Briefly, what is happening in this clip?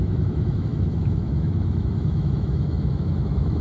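Boeing B-17G Flying Fortress's four Wright R-1820 Cyclone radial engines running at low taxi power in a steady, deep rumble, growing gradually louder as the bomber taxis closer.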